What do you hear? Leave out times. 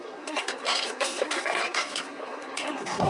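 Sharp knocks and clicks of wooden shelf boards being handled and set in place, repeated irregularly.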